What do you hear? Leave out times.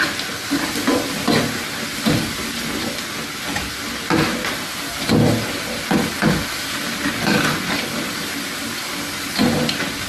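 Corn fritters frying in hot oil in a wok: a steady sizzle, with a dozen or so irregular clinks and knocks of a metal spatula against the pan.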